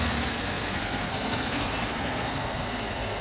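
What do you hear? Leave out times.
Diesel locomotive running past close by.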